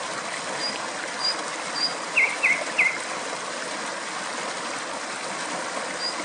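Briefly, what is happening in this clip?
Steady rush of flowing water, with a nightingale singing over it.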